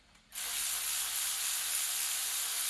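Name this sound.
power ratchet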